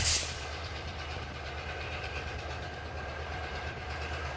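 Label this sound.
diesel locomotive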